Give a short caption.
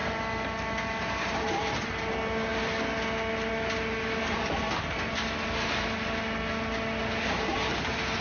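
Concrete mixer pump running: a steady machine hum with a pitched tone that fades in and out, over constant rattling and knocking from concrete and aggregate churning in the turning mixing drum.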